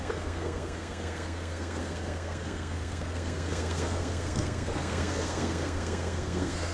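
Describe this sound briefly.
Sea waves washing against the shore, with a steady low rumble of wind on the microphone, slowly growing louder.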